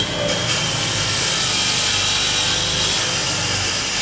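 Power tool running as it cuts, a steady rasping noise.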